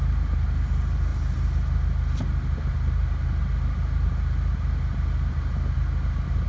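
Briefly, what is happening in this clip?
Honda Civic Type R FK8's 2.0-litre turbocharged four-cylinder idling steadily at about 1,000 rpm through a newly fitted HKS downpipe and midpipe, heard from inside the cabin.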